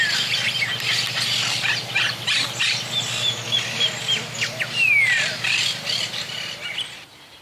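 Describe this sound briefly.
Grebes calling, the juvenile begging as it chases the adult for a fish: rapid high chirps and clicks with a couple of falling whistles, over a low steady hum.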